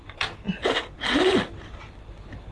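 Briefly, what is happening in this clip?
Irregular light clicks and rustling from USB cables and a small USB-C hub being handled while a keyboard's USB plug is worked into one of the hub's ports.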